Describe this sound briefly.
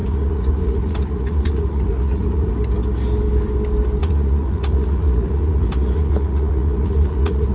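Cabin noise of a Boeing 737 MAX 8 taxiing, heard from a window seat behind the wing: a steady low rumble from the CFM LEAP-1B engines at taxi idle, with a steady hum and occasional faint clicks and rattles.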